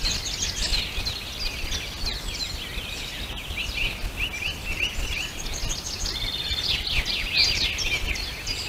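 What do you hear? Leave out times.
Several songbirds singing at once: a continuous tangle of overlapping chirps and trills, with a low steady rumble underneath.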